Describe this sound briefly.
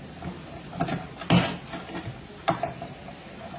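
Light clicks and knocks of small hard objects being handled on a desk: the plastic shell of a model locomotive and small modelling tools being picked up and set down. About five separate sharp clicks.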